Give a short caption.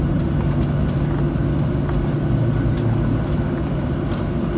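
Cabin noise of a Boeing 737-700 with CFM56 engines rolling on the ground after landing.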